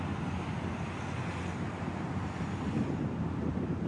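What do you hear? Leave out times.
Jet airliners' engines.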